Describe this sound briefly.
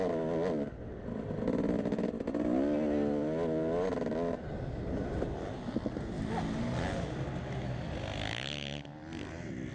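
Motocross bike engine being ridden hard, its pitch rising and falling over and over as the throttle opens and closes, heard close up from a helmet-mounted camera.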